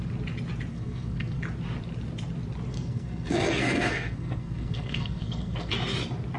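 Wet mouth sounds of eating ramen noodles in broth: small moist clicks throughout and one loud slurp of noodles off a fork a little past halfway.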